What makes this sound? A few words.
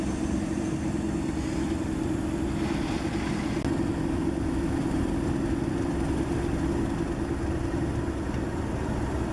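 diesel locomotive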